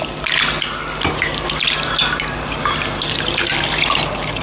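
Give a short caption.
Hands swishing and squeezing shredded kohlrabi and carrot in a stainless-steel bowl of water, rinsing them: irregular splashes and drips throughout.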